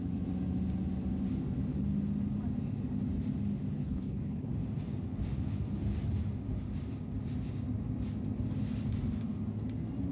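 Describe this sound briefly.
Alexander Dennis Enviro 300 single-deck bus's diesel engine running under way, heard from inside the saloon: a steady low drone with a whine over it, the whine that bus fans call a hoover. Occasional short clicks and rattles come through it.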